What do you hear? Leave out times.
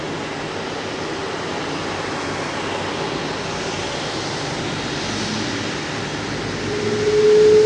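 Boeing 777-200ER's Rolls-Royce Trent 892 turbofans running at taxi power as the jet rolls by: a steady jet rush with a faint whine, swelling and easing slightly.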